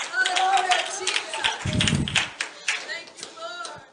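Congregation clapping by hand in quick, uneven claps while voices call out, with a brief low thump about two seconds in; it all fades toward the end.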